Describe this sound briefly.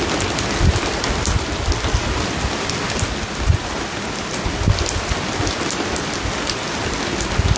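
Steady rain falling.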